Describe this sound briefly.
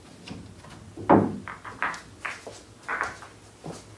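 A series of sharp clicks and knocks from pool play: billiard balls clacking together and against the cushions, and the wooden cue knocking.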